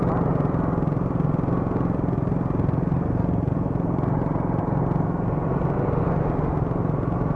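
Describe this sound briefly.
Motorcycle engine running steadily while riding at an even speed, with road noise.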